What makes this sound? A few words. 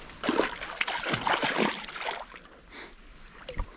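water splash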